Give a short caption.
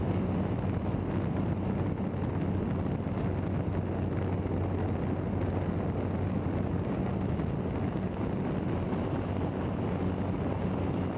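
Radio-controlled Super Cub model airplane's motor and propeller running steadily in flight, heard from a camera on board with air rushing past.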